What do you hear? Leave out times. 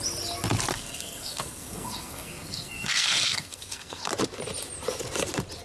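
Metabo FMS electric finishing sander switched on.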